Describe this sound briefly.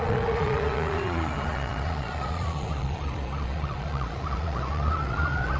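Diesel farm tractors rumbling steadily as they drive past.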